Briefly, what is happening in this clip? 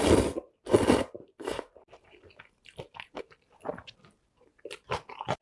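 A person eating thin wheat noodles in broth: steady wet chewing and crunching in runs.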